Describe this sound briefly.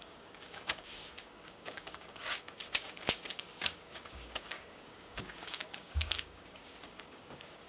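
A large sheet of origami paper being handled and folded on a table: irregular rustling and crinkling of the paper as it is turned and creased.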